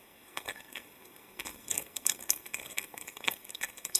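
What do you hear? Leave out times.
An 11-month-old blue tortoiseshell cat gnawing a raw chicken back.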